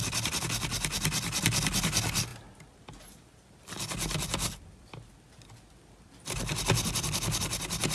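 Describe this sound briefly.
Toothbrush bristles scrubbing the small motor of a Sony Walkman cassette mechanism in rapid strokes.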